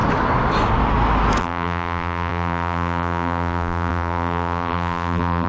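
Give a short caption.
Steady rush of wind on a GoPro microphone and tyre noise from a bicycle ride, swelling and easing, with road traffic mixed in.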